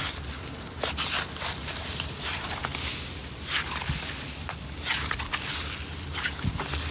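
Thick icy slime being stretched and folded by hand, giving off soft crackling sizzles with a few sharp clicking pops.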